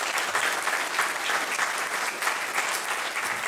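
Audience applauding: many hands clapping in a dense, steady patter that thins a little toward the end.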